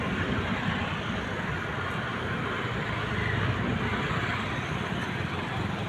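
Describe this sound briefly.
Steady road traffic noise, a low even rumble.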